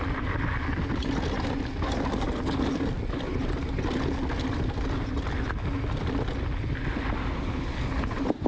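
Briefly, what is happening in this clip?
A Transition Sentinel mountain bike being ridden along a dirt trail: wind rushing over the microphone, tyres rolling and the bike rattling with scattered knocks.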